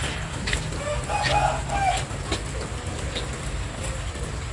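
Light rain falling, with scattered drips and taps, and a chicken clucking briefly between one and two seconds in.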